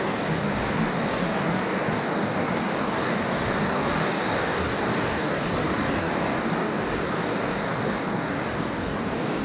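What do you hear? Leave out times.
Steady rush of flowing water, an even hiss with no rhythm.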